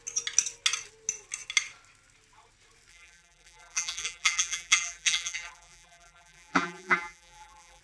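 A metal fork clinking and scraping against a glass bowl in two quick runs of taps, as minced meat is scooped out of the bowl. Two duller knocks follow near the end.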